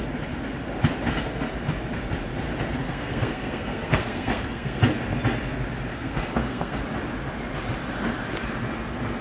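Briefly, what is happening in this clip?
New York City Subway 1 train of R62A cars approaching along open track with a steady rumble.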